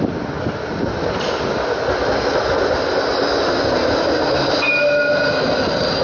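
A low-floor articulated city tram running along a street among car traffic: a continuous rumble of wheels and motors with a steady high whine, and a brief tone about four and a half seconds in.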